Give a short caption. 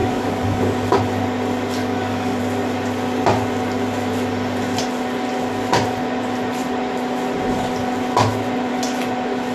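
Wet potato and gram-flour mixture squishing as it is mixed by hand in a glass bowl, over a steady electrical hum.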